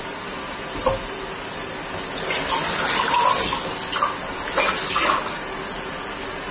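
A light knock about a second in, then water splashing in two short spells over a steady background hiss.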